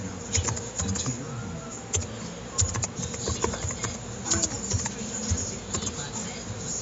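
Computer keyboard typing: irregular keystroke clicks as a short line of text is typed, over a faint steady hum.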